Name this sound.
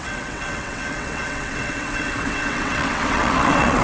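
crossing bell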